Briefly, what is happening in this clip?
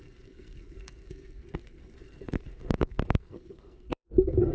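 Underwater reef sound heard through a diving camera: scattered sharp clicks and crackles over a steady low hum.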